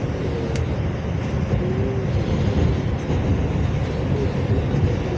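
New York City 4-train subway car running on the track, heard from inside the car as a steady, heavy rumble. There is one sharp click about a second in.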